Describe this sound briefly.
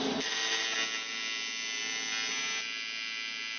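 AC TIG welding arc on aluminum, set to 120 Hz at about 90 amps with 4043 filler, buzzing steadily while beads are laid.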